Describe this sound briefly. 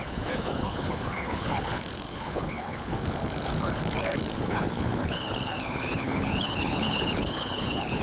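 Traffic noise from cars and motorcycles on a highway, picked up from a moving vehicle.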